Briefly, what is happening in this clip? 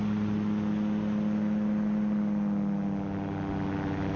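Multirotor drone's motors and propellers buzzing steadily as it flies.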